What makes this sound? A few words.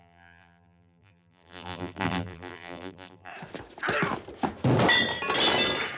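crash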